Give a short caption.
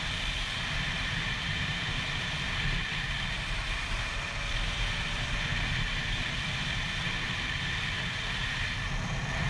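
2009 Gas Gas EC SMR 125 single-cylinder two-stroke engine running at a steady pitch while the bike is ridden on the road, with heavy wind rumble on the helmet-mounted microphone.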